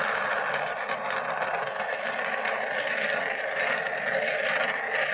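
Marbles rolling round and round a clear plastic funnel bowl of a marble run: a steady rolling noise with scattered light clicks.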